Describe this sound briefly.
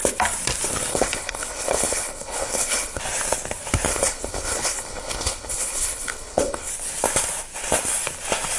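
Hands squeezing and crumbling clumps of packed baking soda close to the microphone: a steady soft crunching and the hiss of powder sifting through the fingers, with sharper crunches now and then.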